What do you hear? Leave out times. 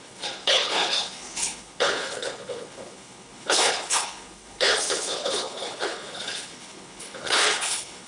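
Painting tools and containers being handled: a run of sharp irregular knocks and clinks.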